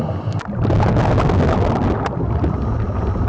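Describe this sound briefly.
A scuba diver's regulator breathing cycle heard through an underwater camera housing.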